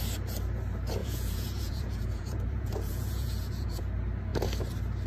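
Folded gray construction paper being handled: faint rubbing and rustling of the paper under the fingers, with a few soft taps, over a steady low hum.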